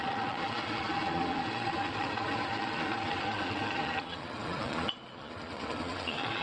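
Vertical bandsaw running and cutting a workpiece fed by hand: a steady mechanical whine over a dense noise. It drops sharply about five seconds in, then builds back up as the cut goes on.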